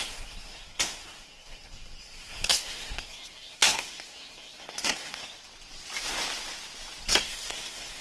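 Repeated sharp chopping strikes, seven of them at uneven gaps of one to two seconds, over a steady outdoor background hiss.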